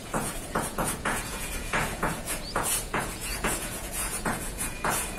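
Chalk writing on a chalkboard: a faint, irregular run of short taps and scrapes as the chalk strokes out letters.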